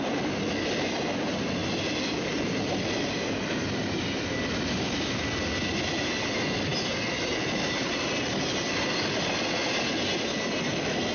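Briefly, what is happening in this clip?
Intermodal freight train's container and trailer cars rolling past close by: a steady loud rumble and clatter of wheels on rail.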